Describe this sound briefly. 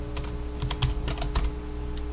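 Typing on a computer keyboard: irregular runs of keystroke clicks with short pauses, over a steady low electrical hum.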